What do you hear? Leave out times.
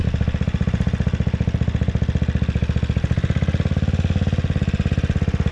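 CCM Spitfire Six's 600 cc single-cylinder engine running at low revs in slow traffic, an even, rapid pulsing beat that holds steady throughout.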